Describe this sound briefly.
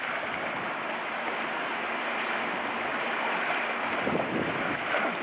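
Water splashing in an above-ground swimming pool as people jump and swim.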